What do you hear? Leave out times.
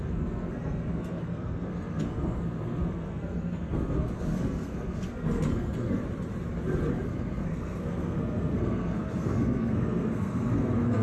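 Running noise inside a Seoul Subway Line 7 train car.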